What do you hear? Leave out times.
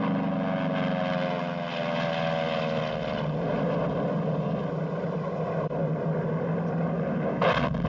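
Propeller aircraft engines droning, their pitch slowly falling as they pass.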